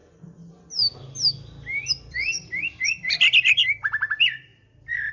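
White-rumped shama (murai batu) singing. After about a second of quiet comes a loud run of clear whistled phrases: repeated rising whistles, quick trills and fast repeated notes, with a brief pause near the end.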